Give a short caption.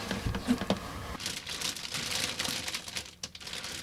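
Plastic wrap crinkling and rustling, with cardboard scraping and scattered light clicks and knocks, as a boxed toy claw machine is slid out of its box and unwrapped.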